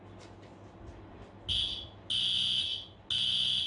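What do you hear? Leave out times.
Fire alarm beeping in a high pitch, in two groups of three long beeps with a short pause between. The alarm is brief, and the listener wonders whether it is a false alarm.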